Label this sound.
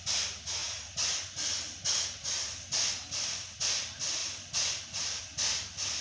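steam locomotive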